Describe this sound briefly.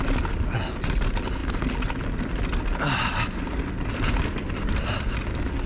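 Wind rushing over a helmet-mounted action camera's microphone, with mountain bike tyres rolling over a dirt trail on a fast downhill run.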